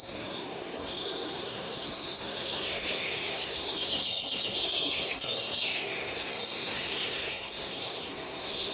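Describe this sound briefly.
Several songbirds singing and calling at once: quick high chirps, short downward-sliding notes and rapid trills overlapping, over a faint steady hiss of forest ambience.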